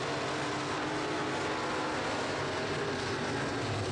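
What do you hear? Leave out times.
Street stock race cars racing together around a dirt oval, a steady loud engine noise whose pitch rises and falls as the cars pass and go through the turns.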